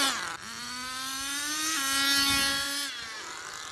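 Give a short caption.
HSP 94155 1/10-scale short course truck's nitro two-stroke glow engine revving hard as the truck drives.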